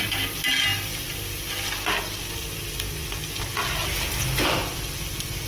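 Ribbon pakoda deep-frying in hot oil with a steady sizzle that has died down as the strips cook through, the point at which they are turned. A metal utensil scrapes and clicks against the non-stick kadai a few times as it flips the strips.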